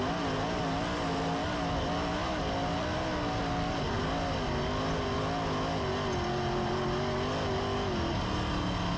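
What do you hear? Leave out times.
360 sprint car's V8 engine at racing speed, recorded from a camera in the car's cockpit. The engine runs loud and steady.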